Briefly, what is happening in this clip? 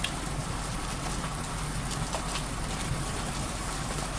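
A hen's egg being tapped and cracked on the rim of a ceramic bowl and dropped in.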